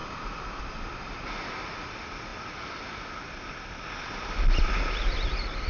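Small surf waves washing up the beach, a steady rushing hiss. About four and a half seconds in, wind starts buffeting the microphone, adding a loud low rumble.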